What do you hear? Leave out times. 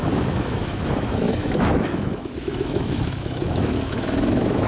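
Husqvarna TX300 two-stroke dirt bike engine heard close up from the rider's helmet, revving up and down over and over as the throttle is worked through tight trail riding. Occasional knocks and thuds cut through it.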